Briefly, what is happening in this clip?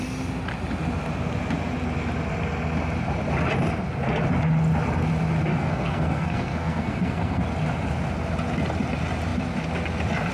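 Heavy diesel engines of a Volvo excavator and a truck running steadily while coal is loaded.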